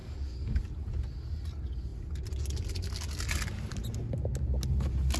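Steady low rumble of a moving car heard from inside the cabin. From a couple of seconds in, a plastic bag crinkles and rustles as it is handled.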